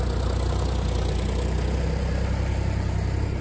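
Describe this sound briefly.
Diesel engines of a JCB 3DX backhoe loader and a Sonalika tractor running steadily.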